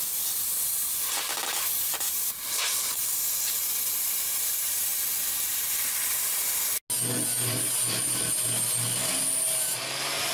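Hand-held plasma cutter hissing as it cuts a circle out of steel sheet. After an abrupt break about seven seconds in, an angle grinder's motor runs with a steady high whine and a low hum.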